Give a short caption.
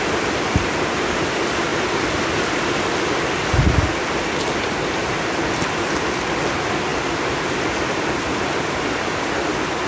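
Steady, even hiss of falling rain.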